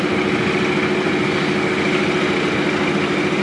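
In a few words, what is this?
diesel locomotive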